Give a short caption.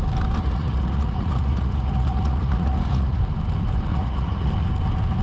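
Steady wind rumble on a bike-mounted action camera's microphone while a road bike is ridden at race speed. A faint steady whine and a few light clicks run under it.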